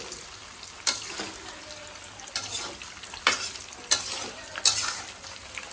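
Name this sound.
frying fish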